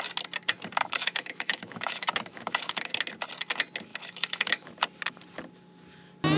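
Ratcheting wrench clicking fast and unevenly as it turns a slide-out adjustment bolt clockwise, then going quiet. Near the end a loud steady motor hum starts abruptly.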